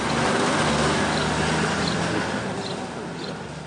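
A motor vehicle's engine running close by, coming up quickly in the first half second and then slowly fading.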